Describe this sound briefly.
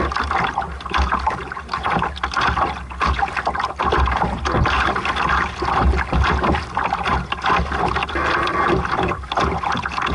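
Water rushing and splashing along the hull of a sailboat under way, with a steady low rumble beneath.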